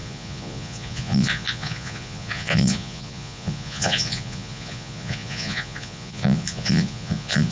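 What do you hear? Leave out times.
Plastic spoon stirring wet henna paste in a small glass bowl.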